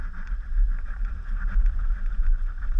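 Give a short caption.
Wind buffeting a helmet-mounted camera's microphone while a downhill mountain bike rattles over a rocky trail, with scattered clicks and knocks from the bike.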